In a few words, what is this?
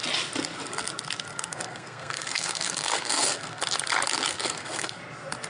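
foil wrapper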